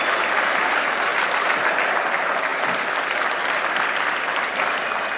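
Audience applauding, slowly dying away toward the end.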